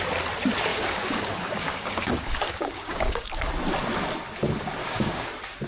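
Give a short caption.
Kayak paddling: paddle blades dipping and splashing in the water, with sharp knocks and splashes scattered through, over a steady rushing hiss.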